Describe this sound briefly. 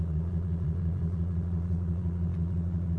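Volvo FH 460's 13-litre straight-six diesel engine idling steadily, heard from inside the cab, with a few light clicks.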